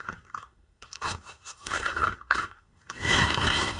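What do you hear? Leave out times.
Dried, crusty top layer of iceberg slime being cracked and scraped apart with a plastic spatula: dry crackling and crunching in irregular bursts, with short pauses.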